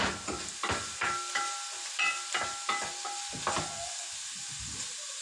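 Onions and flour sizzling in a pan on the stove while a utensil stirs and knocks against the pan, about a dozen ringing clinks in the first four seconds over the steady sizzle.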